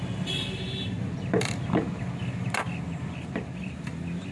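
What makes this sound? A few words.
tool handling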